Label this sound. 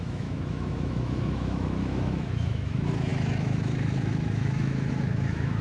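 vehicle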